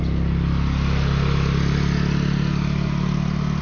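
Motorcycle engine running as the bike approaches along the road, growing a little louder through the middle, over a steady low engine hum.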